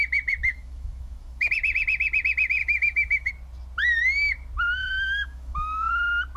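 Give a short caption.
Finger whistling imitating shorebird calls. It opens with a few short sharp piping notes of a Eurasian oystercatcher.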